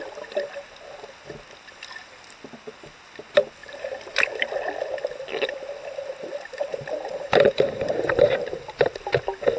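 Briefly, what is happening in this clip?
Muffled underwater sound heard with the microphone under the surface: a low rush of water with scattered sharp clicks and knocks.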